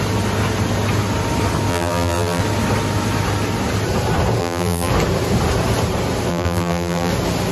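Motorboat engine running steadily at speed, a low hum under the rush of wind and water.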